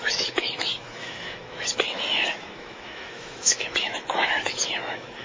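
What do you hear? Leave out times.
A person whispering in several short phrases with pauses between them, with a few small clicks.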